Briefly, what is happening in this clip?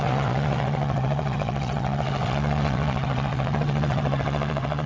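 Small two-bladed helicopter running loudly at close range as it lifts off from a helipad, its rotor and engine making a steady chopping noise with a strong low hum.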